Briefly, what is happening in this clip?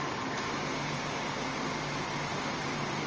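Bombardier rubber-tyred light rail vehicle.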